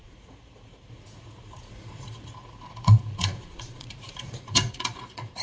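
A few sharp metallic clicks and knocks as a metal tube shield can is worked loose and pulled off an ECC81 oscillator valve in an old receiver chassis. The loudest click comes about two and a half seconds in, and another about four and a half seconds in.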